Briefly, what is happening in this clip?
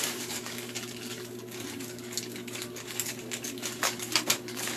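Plastic courier mailer bag crinkling and rustling as it is handled and pulled open by hand.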